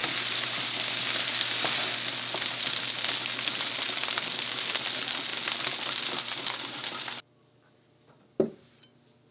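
Fried rice sizzling in a hot frying pan while a wooden spatula stirs and scrapes it, steady and loud. The sizzle cuts off suddenly about seven and a half seconds in, and a single short knock follows about a second later.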